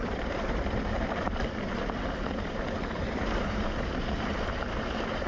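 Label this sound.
vehicle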